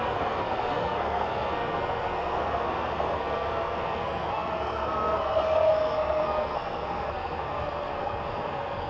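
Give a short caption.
Nagoya Municipal Subway N3000 series electric train heard from inside the car as it slows: the traction motor whine, several tones together, falls steadily in pitch while the running noise fades, the sign of the train braking.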